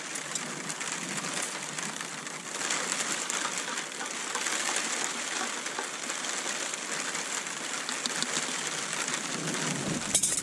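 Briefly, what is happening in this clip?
Steady heavy rain pattering on a tent.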